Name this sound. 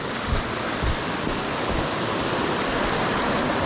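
waterfall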